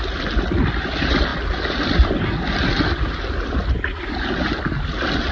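Wind buffeting the microphone: a steady rushing with uneven low rumbling gusts.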